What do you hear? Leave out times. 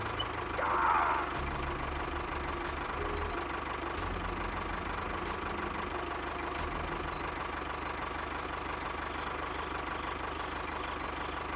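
Tractor engine running steadily, as if towing a load.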